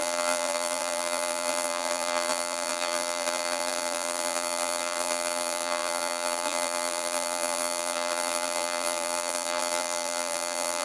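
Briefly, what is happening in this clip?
Bandsaw running and cutting a wooden block round, a steady motor hum with the rasp of the blade in the wood.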